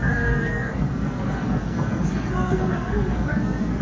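Steady low rumble of a moving Amtrak passenger train heard from inside the car. A voice rises over it now and then, strongest near the start.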